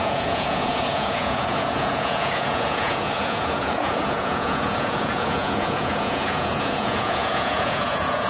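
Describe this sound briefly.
Loud, steady rushing noise of aircraft turbine running on a flight line.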